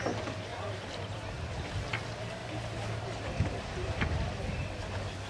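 A steady low hum runs under faint, indistinct voices, with a few light clicks.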